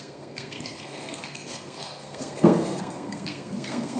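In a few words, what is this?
knock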